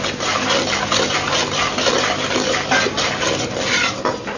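Steel ladle scraping and clinking against a metal kadhai as spice powders are stirred into hot oil, with a frying sizzle underneath: the masala is being roasted in the oil. The scraping eases off shortly before the end.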